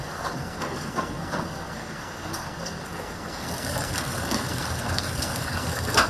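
Chicken deep-frying in hot oil, a steady sizzle that grows louder about three and a half seconds in, with two sharp clicks near the end.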